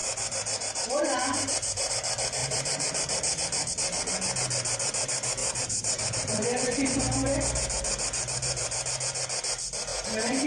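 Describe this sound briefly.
Handheld ghost box (spirit box) radio scanning.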